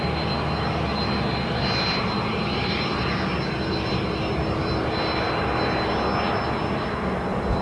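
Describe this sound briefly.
Twin Williams FJ44 turbofan engines of a Cessna CitationJet CJ1+ running at low power as the jet rolls out along the runway after landing.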